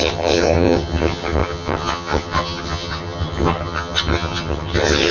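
Close-miked eating: wet biting and chewing of soft skewered food soaked in chili oil, with many small mouth clicks and two longer sucking slurps, one near the start and one about four and a half seconds in.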